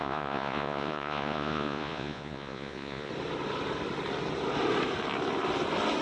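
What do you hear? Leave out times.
Ford Trimotor's three radial engines and propellers at takeoff power, climbing out.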